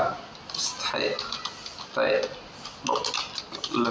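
Typing on a computer keyboard: scattered keystrokes with a quick run of clicks near the end.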